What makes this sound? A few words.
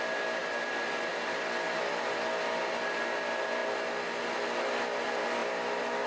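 vacuum cleaner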